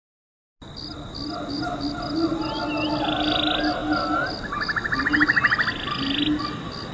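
A chorus of frogs and insects: steady high chirping and buzzing with repeated croaks, and a louder rattling trill about four and a half seconds in. It starts abruptly about half a second in.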